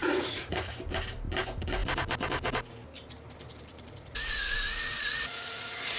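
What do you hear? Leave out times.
Food-preparation sounds in quick cuts.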